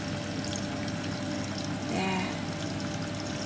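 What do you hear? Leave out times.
A large pot of water with rice in it at a rolling boil, bubbling steadily as it is stirred with a silicone spatula, over a faint steady hum.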